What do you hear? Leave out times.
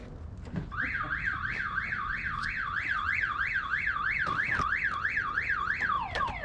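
Car alarm siren going off.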